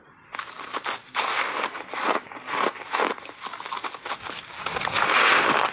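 Close-miked crunching of bites into block ice coated in thick milk powder. After a brief pause there is a run of separate sharp crunches, and they become denser and louder near the end.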